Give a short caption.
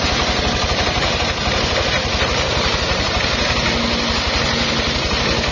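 Engine of a homemade circular sawmill running steadily.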